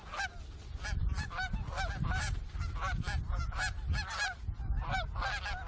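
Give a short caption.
A large flock of geese calling overhead, many short honks overlapping without a break, with wind rumbling on the microphone.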